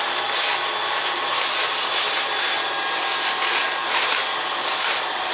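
Fabric rustling and rubbing as a sewn pouch is pushed and pulled right side out through its open zipper, over a steady hiss, with a short sharp tap near the end.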